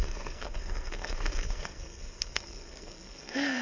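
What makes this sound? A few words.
bicycle tyres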